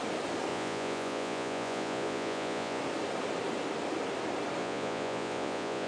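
A steady, unchanging rushing noise with no separate events in it.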